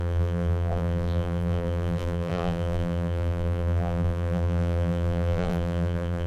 Berlin, Treptower Park, river Spree - rowing regatta training
Treptower Park, at the river Spree, training for a rowing regatta, boats passing-by back and forth, river side ambience
(SD702, DPA4060)